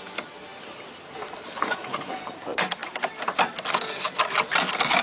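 A quick run of sharp clicks, taps and rattles from the loosened LCD display board being handled and worked out of the inverter's sheet-metal front panel, starting about a second in and thickest near the end.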